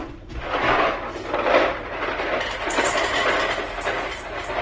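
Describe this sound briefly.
A pet's food being served in a kitchen: two short knocks.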